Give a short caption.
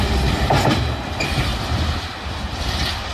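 Loaded open box wagons of a freight train rolling past close by, their wheels clacking over rail joints.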